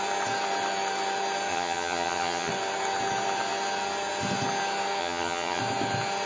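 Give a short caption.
Philips electric hand mixer whisking eggs in a glass bowl.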